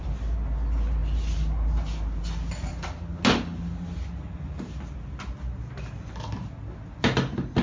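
Knocks of handling on a kitchen worktop: one sharp knock a little before halfway, then three quick knocks near the end, over a low rumble of handling noise.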